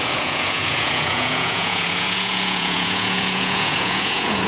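Demolition derby cars' V8 engines running loudly, one holding a steady pitch through the middle of the clip, over a dense hiss of heavy rain.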